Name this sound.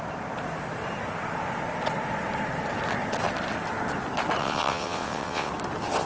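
outdoor ambience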